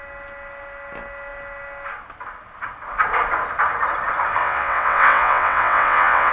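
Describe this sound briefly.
Model Class 31 diesel locomotive's DCC sound decoder playing its engine start-up through the model's small speaker.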